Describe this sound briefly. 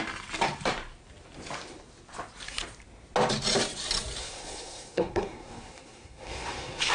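Metal food trays sliding onto and clinking against the stainless-steel shelf rack of a Harvest Right home freeze dryer: a run of light scrapes and clatters.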